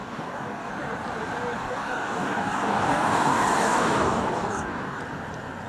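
Road traffic noise: a vehicle's tyre and engine noise swells to a peak about three and a half seconds in as it passes, then fades.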